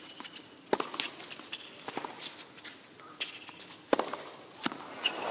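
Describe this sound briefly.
Tennis rally on a hard court: sharp racket strikes and ball bounces, with short sneaker squeaks, over a hushed stadium crowd.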